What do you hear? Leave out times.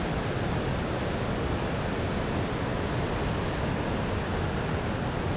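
Winooski River in flood, its brown white water rushing over a dam: a steady, unbroken rush of water.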